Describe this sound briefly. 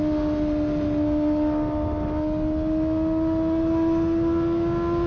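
Kawasaki ZX25R's 250 cc inline-four engine, heard from onboard under wind rush.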